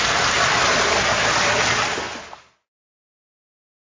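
Steady outdoor background hiss, like rain or running water, that fades out about two and a half seconds in to dead silence.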